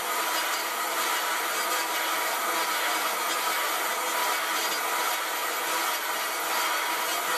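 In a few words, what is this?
power planer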